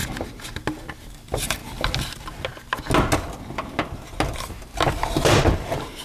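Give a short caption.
Scattered clicks, taps and knocks of hands and small tools working on the plastic and metal parts of a partly disassembled Husqvarna 550 XP chainsaw.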